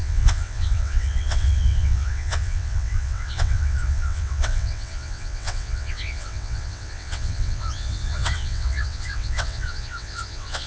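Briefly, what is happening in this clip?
Open farm-field ambience.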